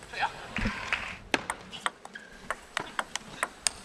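Table tennis rally: the plastic ball clicking sharply off the bats and the table in quick alternation. A fast run of a dozen or more clicks starts about one and a half seconds in.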